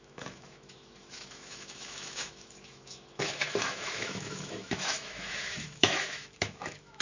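Sugar-coated cherries scraped with a spoon out of a plastic bowl into a metal cooking pot: a grainy sliding, scraping sound with several sharp knocks and clatters, starting about three seconds in. Before that, quieter rustling.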